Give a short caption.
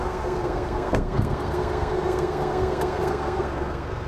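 A delivery truck's engine runs with a steady hum.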